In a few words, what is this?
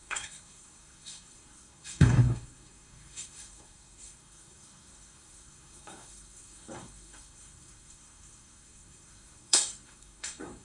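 frying pan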